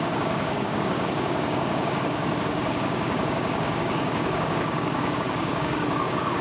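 Engine of the vehicle carrying the camera running steadily at low speed while it pushes through floodwater, with water washing along its side.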